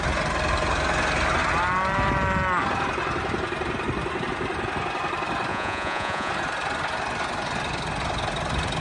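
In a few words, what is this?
cow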